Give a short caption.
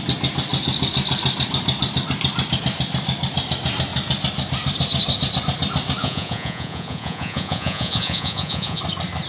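A small engine running steadily with a rapid, even beat.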